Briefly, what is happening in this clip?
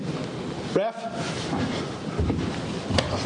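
Indistinct voices mixed with scattered clicks and knocks.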